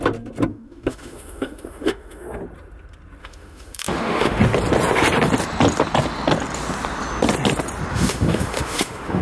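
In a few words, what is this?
footsteps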